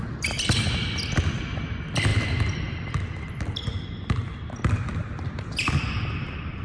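Basketball dribbled hard on a hardwood gym floor, a string of irregular bounces, with sneakers squeaking sharply on the boards as the player cuts and changes direction.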